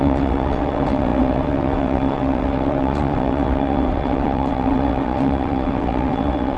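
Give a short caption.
Onboard running sound of a JR East E217 series EMU motor car, which has a Mitsubishi GTO inverter and MT73 traction motors. The train runs at a fairly steady speed: a steady motor and gear whine sounds over wheel-on-rail rumble.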